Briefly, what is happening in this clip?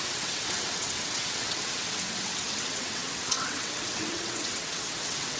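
Steady downpour of rain splashing onto a flat, flooded rooftop floor: a continuous even hiss of drops.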